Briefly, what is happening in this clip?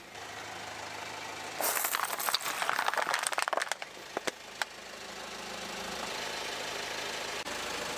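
Car engine idling while its tyre rolls over and crushes plastic toys and plastic drink bottles.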